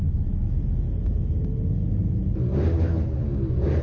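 Steady low rumble, with two short, louder pitched sounds about three and four seconds in.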